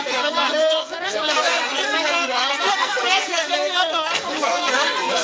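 Several voices talking over one another at once in a heated argument.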